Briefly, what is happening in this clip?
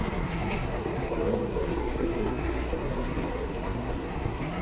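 Mercedes-Benz O405GN2 articulated low-floor city bus heard from inside while under way: a steady drivetrain rumble with a whine that slowly falls in pitch, and rattling from the body and fittings.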